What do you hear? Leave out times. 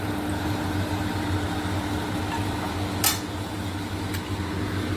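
Oil sizzling steadily in a frying pan as masala-coated sea bream fries on a gas hob, over a steady low hum.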